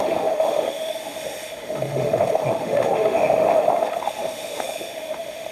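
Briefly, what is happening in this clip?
Scuba diver breathing through a regulator underwater.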